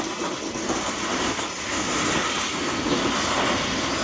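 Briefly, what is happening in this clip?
Loaded coal hopper cars of a slow-moving freight train rolling past, giving a steady noise of wheels on rail.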